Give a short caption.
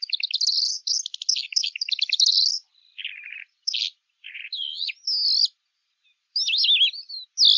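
Calandra lark singing: a long, high-pitched run of fast, varied chirps, trills and buzzy notes, broken by a few short pauses.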